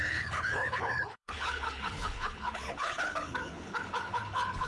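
A young woman laughing hard in quick, repeated peals, about four a second. It starts after an abrupt cut about one and a half seconds in, which ends a short stretch of higher, gliding sound.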